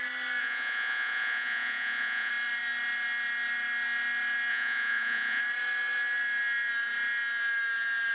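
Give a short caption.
Performax plunge router in a router table, spinning a 1/4" solid carbide downcut spiral bit through 3/4" MDF as the board is turned on a circle-cutting jig, a steady loud high whine with the noise of the cut.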